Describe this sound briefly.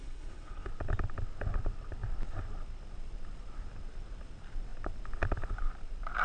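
Low rumble of wind and movement on the microphone.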